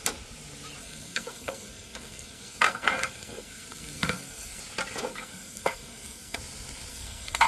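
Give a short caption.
Meat frying and sizzling in a metal pot, with a metal spoon scraping and knocking against the pot at irregular moments as it is stirred.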